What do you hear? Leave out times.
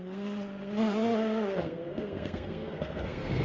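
Rally cars' engines revving hard and dropping off again and again, pitch rising and falling as they brake, change gear and accelerate through corners, one car after another.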